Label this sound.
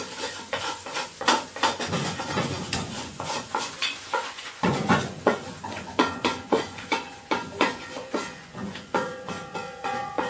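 cookware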